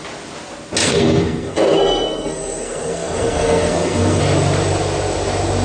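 A modernized KONE elevator's doors shutting with two loud clunks just under a second apart, about a second in. The car then starts off with a steady low hum under a thin high whine.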